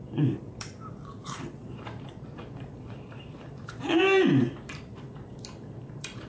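A person chewing a bite of battered fried pickle chip close to the microphone, with scattered soft crisp clicks. Partway through she hums a drawn-out 'mmm' that falls in pitch at the end.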